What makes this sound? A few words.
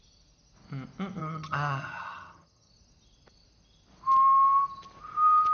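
whistling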